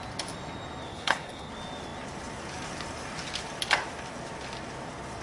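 Two sharp clicks, about two and a half seconds apart, the second louder, over a steady low background hiss as a wooden coil-winding jig and cordless drill are handled.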